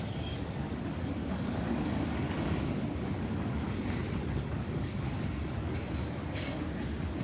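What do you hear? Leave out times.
Freight train cars (tank cars, covered hoppers and boxcars) rolling past: a steady rumble of steel wheels on rail with clicking over the joints.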